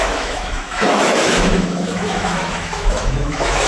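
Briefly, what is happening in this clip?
Footsteps wading through shallow floodwater on a concrete floor.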